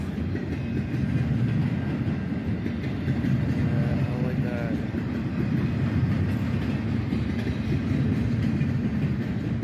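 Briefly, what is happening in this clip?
Double-stack intermodal freight train rolling past, the loaded container well cars rumbling and clattering steadily over the rails.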